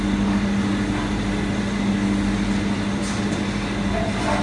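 Steady low mechanical hum of running kitchen machinery, with a couple of faint light handling sounds near the end.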